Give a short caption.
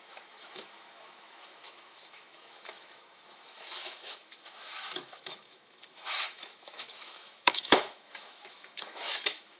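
Close handling noise: irregular crinkling and rustling of plastic card sleeves and cards being handled, with scattered clicks and knocks.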